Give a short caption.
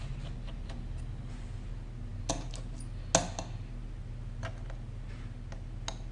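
Small, sharp, irregular clicks and taps of a precision screwdriver and small metal parts being handled inside an opened iPhone 7, a few louder ones standing out among lighter ticks. A steady low electrical hum runs underneath.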